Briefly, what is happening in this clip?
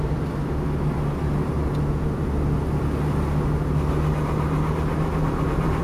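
Car engine and tyre noise heard from inside the cabin while driving. The engine hum shifts in pitch a few times as speed changes, with a few faint ticks early in the drive.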